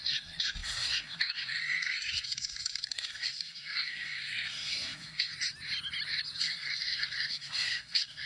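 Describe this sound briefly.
Bird calls: a dense, unbroken stream of rapid, high, repeated chattering notes.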